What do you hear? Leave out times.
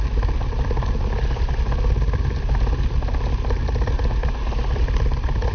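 Light scrapes and clatter.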